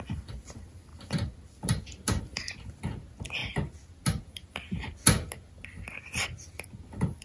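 Boston Terrier–pug puppy gnawing on a wire crate bar: faint, irregular clicks and scratches of teeth on metal.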